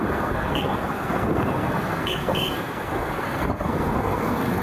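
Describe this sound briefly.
Riding a motorcycle in traffic: a steady rush of wind and road noise with the bike's engine underneath.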